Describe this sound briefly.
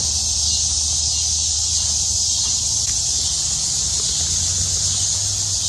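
Steady chorus of summer insects in woodland, an unbroken high-pitched buzzing drone with a low rumble underneath.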